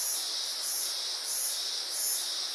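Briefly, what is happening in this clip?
Insects chirping at dusk.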